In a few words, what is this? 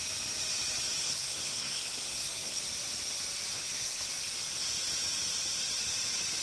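die grinder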